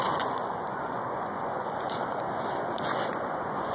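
Steady distant hum of highway traffic from Interstate 285, with a few faint crackles and rustles of footsteps through leaf litter and undergrowth.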